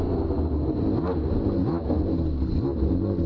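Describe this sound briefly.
Honda CBX 1000's inline-six engine through open pipes, accelerating through the gears. Its pitch climbs in several rising runs, each cut off by a sharp drop at a shift.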